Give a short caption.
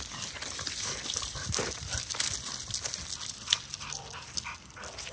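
A bully-breed puppy panting and scuffling about in dry leaves and grass, with scattered crackles and scrapes.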